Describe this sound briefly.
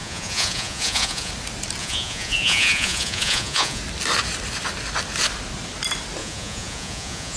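Plastic bag liner crinkling and potting soil crumbling in irregular bursts, with a few sharp clicks, as hands press the soil and push water spinach cuttings through the holes of a plastic basket.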